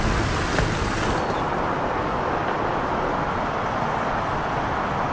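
Steady rushing noise of a sailboat under way, wind and water with the low running of the boat, turning duller about one and a half seconds in.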